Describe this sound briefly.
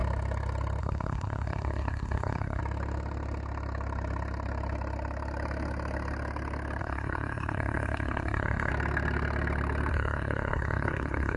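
Massey-Harris 25 tractor's engine running steadily under load while pulling a three-bottom plow through the soil.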